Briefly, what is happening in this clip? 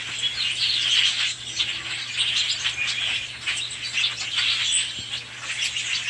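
A large flock of a few hundred small birds chattering and chirping all at once, many calls overlapping into a continuous commotion.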